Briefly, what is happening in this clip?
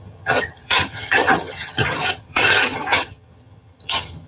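Metal clinks and clanks on a stainless steel cooking pot while spices are stirred into it: a few separate sharp clanks.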